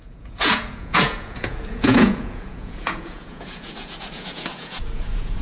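Laminate flooring pieces scraping and rubbing against the stair as they are pushed and fitted into place: four short scraping strokes, then a quick run of fine clicks, then louder handling rustle near the end.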